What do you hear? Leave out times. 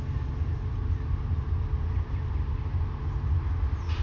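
SRT CSR diesel-electric locomotives idling with a steady low rumble and engine hum.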